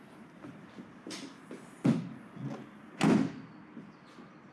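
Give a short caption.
Peugeot 5008 tailgate being brought down and shut: after a quiet stretch, a few light knocks.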